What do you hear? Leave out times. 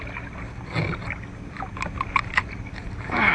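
Small waves slapping against a fishing kayak's hull with wind on the water, and scattered sharp knocks and clicks as a small hooked shark is handled and unhooked on the deck.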